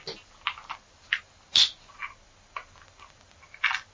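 A knife blade prising at the lid of a small, very tight box: scattered light clicks and scrapes, with one sharp, loud click a little under two seconds in and a short scrape near the end.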